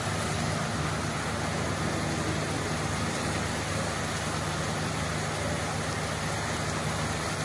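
Heavy rain pouring onto a paved street, a dense, steady hiss of drops splashing on the wet road.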